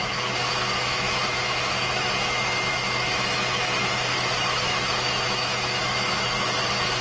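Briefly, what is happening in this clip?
Westinghouse J34 turbojet running steadily, a high turbine whine over a constant rushing roar, with no change in throttle.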